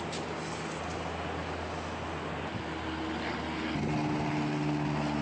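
Steady low mechanical hum. About three and a half seconds in, a louder, steady engine-like drone sets in and holds.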